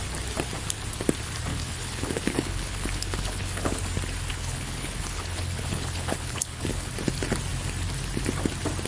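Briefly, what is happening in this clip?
Rain falling steadily, with many separate drops ticking on a hard wet surface over an even hiss and a low steady rumble underneath.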